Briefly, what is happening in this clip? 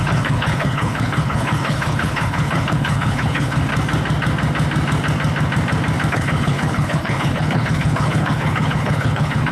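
Lanz Bulldog crawler tractor's single-cylinder hot-bulb two-stroke engine running steadily at idle, with a rapid, even beat of firing strokes.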